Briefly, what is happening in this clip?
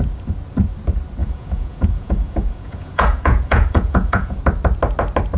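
Wood-mounted rubber stamp and ink pad tapped together again and again to ink the stamp.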